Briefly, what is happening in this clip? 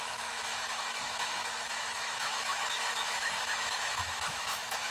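P-SB7 spirit box radio sweeping through stations, giving a steady hiss of radio static with a faint underlying hum.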